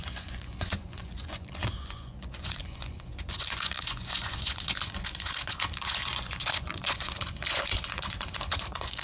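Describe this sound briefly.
Foil booster-pack wrapper being torn open and crinkled by hand.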